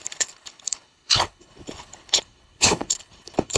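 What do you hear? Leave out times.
Hands squishing and kneading glossy slime: irregular sticky pops, clicks and crackles.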